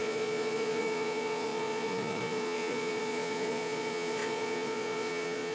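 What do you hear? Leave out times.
Okuma & Howa ACT-3 CNC lathe running with its spindle stopped.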